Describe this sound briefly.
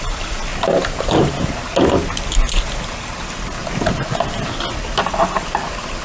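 Scattered light knocks and clicks of a plastic barrel lid and its fittings being handled on a table.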